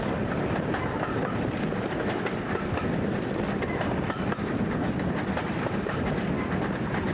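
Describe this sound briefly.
LMS Stanier Mogul 2-6-0 steam locomotive 42968 working hard up the line, its exhaust thrashing, mixed with the train's wheels clattering over the rail joints. Heard from an open carriage window behind the engine, with a steady loud rush of noise.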